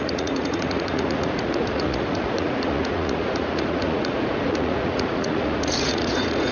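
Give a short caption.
Steady rush of river water.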